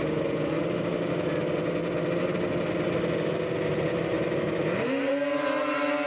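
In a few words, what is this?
snowmobile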